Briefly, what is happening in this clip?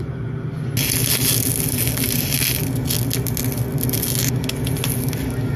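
Cut sausages sizzling in oil in a rectangular frying pan.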